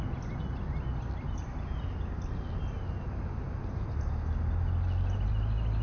Soundscapes > Urban
AmbSubn-Summer Dawn Commotion, morning commuters, distant bridge traffic, birdsong, crickets QCF Gulf Shores Alabama Sony M10
Dawn along the Gulf Coast, summer, morning commuters, distant bridge traffic, birdsong, crickets.